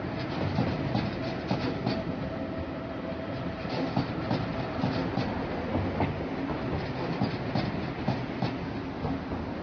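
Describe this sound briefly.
Deutsche Bahn ICE train rolling slowly through a yard throat, its wheels clacking over the points and crossings in sharp clicks, often in close pairs, above a steady rumble.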